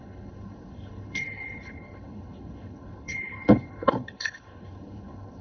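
A metal spoon clinks twice against a dish, each clink ringing on briefly as a clear tone, followed by a few soft knocks and scrapes of the spoon.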